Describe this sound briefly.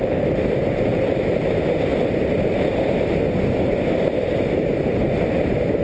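Steady low rushing of wind and motor noise picked up by the onboard camera of an RC airplane in flight, unchanging throughout.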